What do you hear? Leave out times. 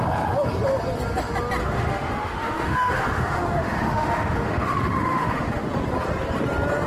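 Loud soundtrack of an arcade motion-simulator ride, continuous throughout, mixed with riders' voices and laughter that rise and fall in pitch.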